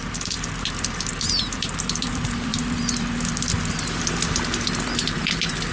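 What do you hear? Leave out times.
Water trickling and dripping out of the hull of an Amur aluminium motorboat on its trailer, splashing below in many small irregular drips.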